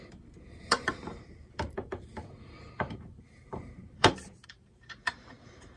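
Irregular clicks and knocks as a chainsaw handlebar is handled and fitted against a Homelite Super XL-130 chainsaw body, with one sharper knock about two-thirds of the way in.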